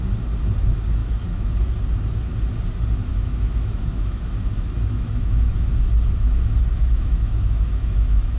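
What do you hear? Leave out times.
Car cabin road and engine noise picked up by a dash cam while driving.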